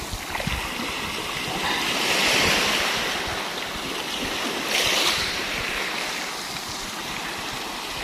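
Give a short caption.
Small waves breaking and washing up the beach.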